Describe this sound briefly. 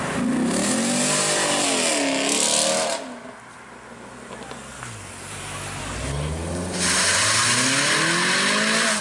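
Cars accelerating hard one after another, engines revving up and dropping back through the gears.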